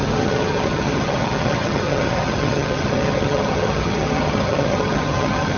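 Steady machine hum with a few faint fixed tones over a light hiss, unchanging throughout.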